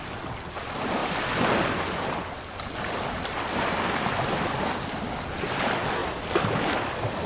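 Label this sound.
surf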